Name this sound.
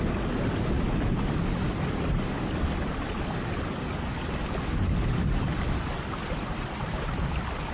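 thunder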